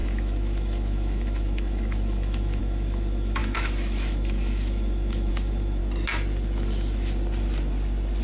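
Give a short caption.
Steady low hum, with faint rustles and light taps from a paper-wrapped bubble-balloon bouquet being handled.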